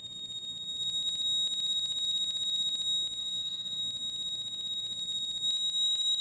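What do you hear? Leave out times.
A shrill pure test tone driving a square Chladni resonance plate, rising slowly in pitch in small steps.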